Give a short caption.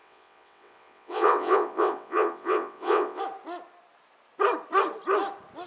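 A pack of beagles baying in full cry, the voice hounds give on a hare's scent. A few single calls come first.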